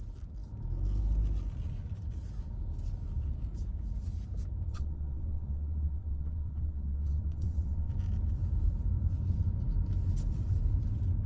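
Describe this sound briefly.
Road noise inside a moving car: a steady low rumble of tyres and engine.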